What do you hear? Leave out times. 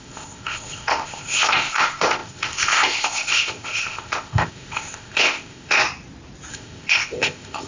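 Chocolate-coated crackers being set down and slid into place on a plate by hand: scattered light clicks and taps of the crackers against each other and the plate, with some soft rubbing.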